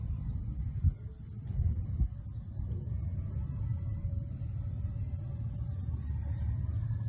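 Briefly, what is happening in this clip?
Steady high insect drone over a low rumble.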